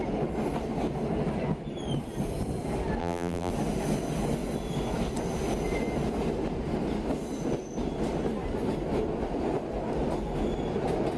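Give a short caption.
Passenger train running, heard from inside the carriage: a steady low rumble of wheels on rail with clicks from rail joints and a few brief high squeals now and then.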